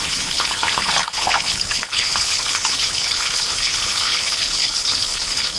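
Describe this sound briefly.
Samosas deep-frying in hot oil in a kadhai, a steady sizzle. A slotted steel spoon scrapes and clinks lightly against the pan as the fully browned samosas are lifted out of the oil.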